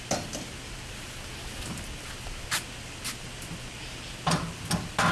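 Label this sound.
metal parts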